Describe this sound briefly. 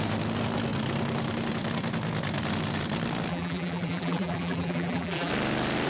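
Top Fuel dragster's supercharged nitromethane V8 running after its warm-up start: a loud, steady, rapid crackling rattle.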